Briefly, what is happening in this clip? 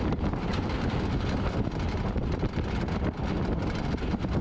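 Loud, steady rumble of vehicle and wind noise that never lets up.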